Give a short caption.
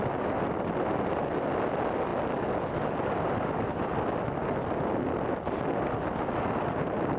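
Steady rush of airflow buffeting the microphone of a camera riding on a Radian RC glider in flight.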